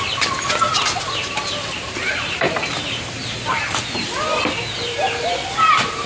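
Chickens clucking faintly in the background, with a few sharp clicks, the loudest about two and a half seconds in.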